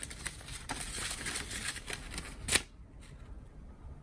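A folded paper receipt and its card envelope being handled and unfolded: crisp paper rustling and crinkling, with a sharper crackle just before three seconds in, after which it goes much quieter.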